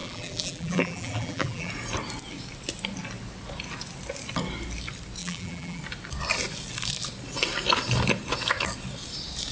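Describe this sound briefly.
Close-miked mouth sounds of eating soft chocolate fondant from a wooden spoon: wet chewing and smacking with small clicks.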